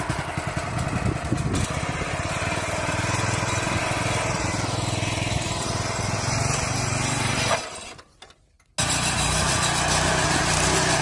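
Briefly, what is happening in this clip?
Kawasaki VMTB70 walk-behind flail mower, its 7 hp four-stroke engine running steadily under load as the flail shaft chops through weeds.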